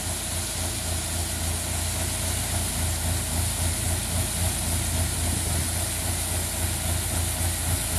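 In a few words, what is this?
combine harvester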